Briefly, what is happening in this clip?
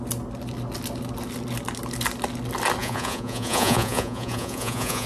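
Thin plastic wrappers of individually wrapped processed cheese slices crinkling as they are peeled open one after another, in irregular crackles, over a faint steady low hum.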